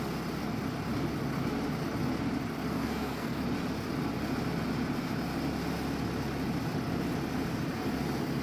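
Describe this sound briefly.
Heavy engine running steadily at a constant speed, a continuous low mechanical hum with no revving.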